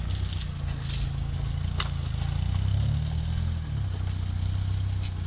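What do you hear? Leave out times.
Suzuki Jimny engine revving in repeated surges as it climbs a loose rocky slope under load.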